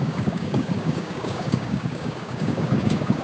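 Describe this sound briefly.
Wind buffeting the microphone over the rush of water along the hulls of a catamaran under sail.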